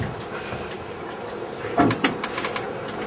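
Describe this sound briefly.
Interior of a moving bus.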